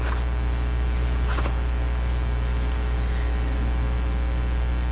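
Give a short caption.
Steady electrical mains hum, with a few faint scattered clicks and knocks.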